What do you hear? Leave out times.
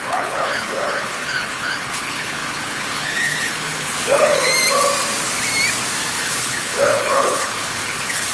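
Several birds calling: short high chirps that glide sharply in pitch, repeated in quick pairs and runs, with a few lower, coarser calls now and then.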